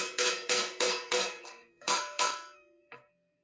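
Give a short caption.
Sharp metal clicks, taps and clinks of hand tools working pieces of a seized seat post out of a steel bike frame's seat tube, with bits dropped into a plastic cup.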